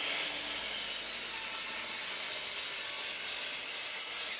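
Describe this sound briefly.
Bosch sliding mitre saw starting with a rising whine and cutting through an oak glued-laminated panel.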